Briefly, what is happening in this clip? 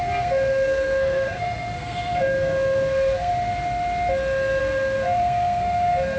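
Railway level-crossing warning alarm sounding from a pole-mounted loudspeaker horn.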